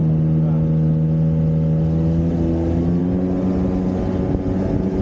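Jet ski engine running under way with a steady pitched hum that rises a little about halfway through as it speeds up. A rushing noise of water and wind grows near the end.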